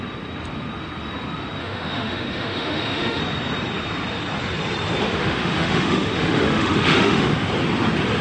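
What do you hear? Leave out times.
Private jet's engines at takeoff power.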